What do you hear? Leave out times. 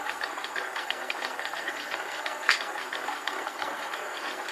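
Clarke CL500M mini lathe running a thread-cutting pass, the spinning chuck and geared feed giving a steady, fast, even rattle.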